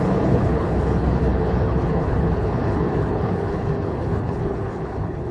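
Steady low rumble of a vehicle in motion, with a faint hum running through it, fading out near the end.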